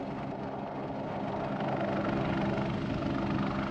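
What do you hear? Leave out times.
Bell 206 JetRanger helicopter, its Allison 250 turboshaft and rotor running as it lifts off into a low hover.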